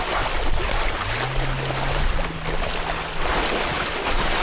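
Bronze whaler shark thrashing in shallow water beside the shore, a run of irregular, loud splashes and churning water.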